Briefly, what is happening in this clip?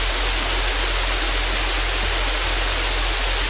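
Loud, steady hiss like static, with a low hum underneath, unchanging throughout.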